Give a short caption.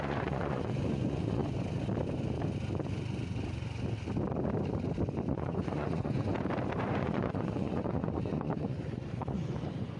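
Motorcycle riding along a road, its engine running steadily with wind buffeting the microphone.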